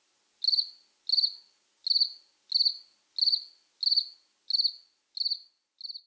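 A cricket chirping in a steady rhythm, about three chirps every two seconds, each chirp a quick high-pitched trill of a few pulses. The last chirp is fainter, and the chirping stops shortly before the end.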